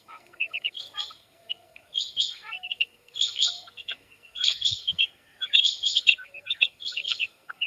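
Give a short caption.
A caged female quail calling.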